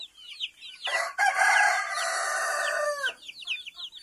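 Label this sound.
chicks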